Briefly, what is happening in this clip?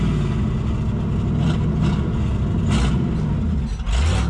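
Off-road TJ Jeep Wrangler's engine running hard under load as it climbs a steep rock ledge, the revs rising and falling.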